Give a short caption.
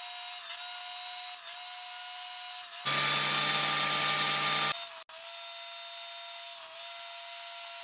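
Table saw running and cutting wood strips.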